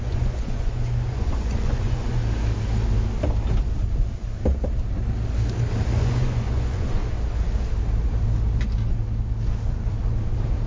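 A boat's engine runs steadily at trolling speed with a low hum under the rush of wake water and wind on the microphone. A few light clicks come from lures and tackle being handled.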